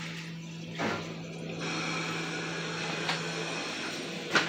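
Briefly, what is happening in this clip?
Urinal flushing.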